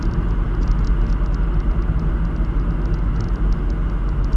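Road and engine noise heard from inside a moving vehicle: a steady low rumble with faint scattered clicks.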